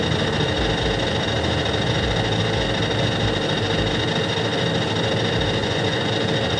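Metal lathe running and cutting a metal cylinder: a steady machine hum with a thin high whine, unchanging throughout.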